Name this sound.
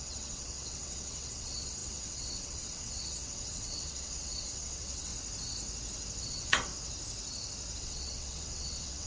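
insects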